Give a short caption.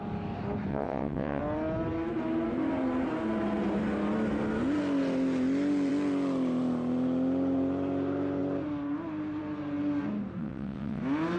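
BMW 3 Series race cars' engines revving hard on a dirt track, the pitch climbing and dropping again and again with gear changes and throttle lifts through the corners.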